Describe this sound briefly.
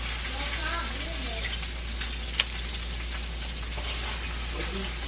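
Salisbury steak patties in broth in a large aluminium stockpot, cooking with a steady sizzle.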